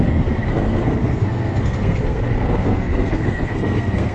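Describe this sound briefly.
Bangladesh Railway passenger train running at speed, heard from an open coach doorway: a steady loud rumble of wheels on rails, with a constant high-pitched tone over it.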